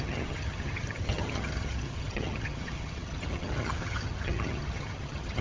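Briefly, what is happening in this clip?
Kayak paddle strokes: the double-bladed paddle dipping and splashing into the water on alternate sides, with drips and small knocks, over a steady low rumble.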